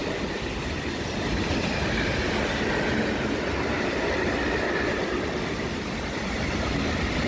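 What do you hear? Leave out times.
Freight train rolling past close by, the wheels of its wagons running continuously on the rails, with wind buffeting the microphone.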